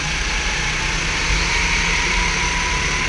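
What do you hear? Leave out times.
A racing kart's engine heard on board at race pace. Its pitch rises as it accelerates and drops as it lifts off for the corners, over and over, above a heavy low rumble of vibration and wind on the mount.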